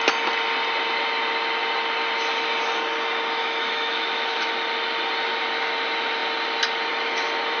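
Steady static hiss from the receiver of a Galaxy 98VHP 10-meter radio just after power-up, with a steady hum-like tone under it and a couple of faint clicks.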